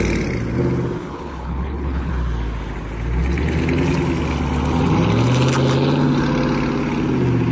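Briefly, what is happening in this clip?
Muffler-deleted exhaust of a 2019 Dodge Charger: a steady idle rumble.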